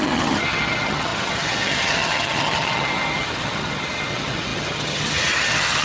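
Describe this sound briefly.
Engine assembly line noise in a car plant.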